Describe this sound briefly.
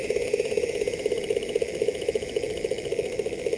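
A small fishing boat's motor running steadily.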